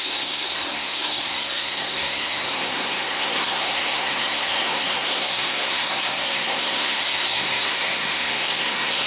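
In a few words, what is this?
band saw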